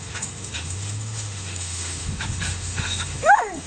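A dog gives one short, high whining yelp, falling in pitch, near the end, with light ticks and rustles of paws moving over dirt and dry leaves before it.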